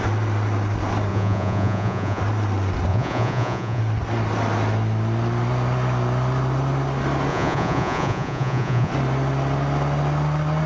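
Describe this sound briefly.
Car engine running on the move, heard from the bonnet.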